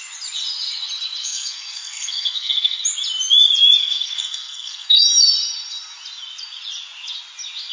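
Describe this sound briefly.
Several birds chirping and singing in overlapping high phrases and trills.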